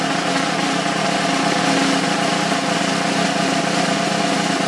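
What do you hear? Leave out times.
Steady arena ambience: an even hum and wash of crowd noise in a large hockey rink, with no single sound standing out.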